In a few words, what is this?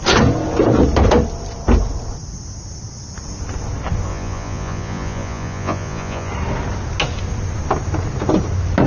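knocks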